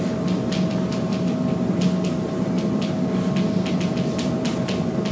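Chalk writing on a chalkboard: many short, irregular taps and scratches as letters are written, over a steady room hum.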